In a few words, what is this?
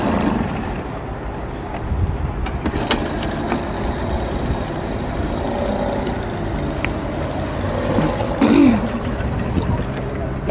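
outboard motor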